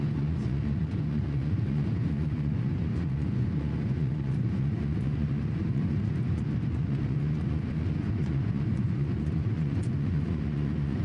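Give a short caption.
Steady cabin noise inside a Boeing 787-8 climbing after takeoff: an even, deep rumble of the jet engines and rushing air that holds unchanged throughout.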